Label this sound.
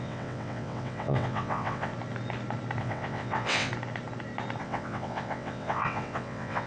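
soldering iron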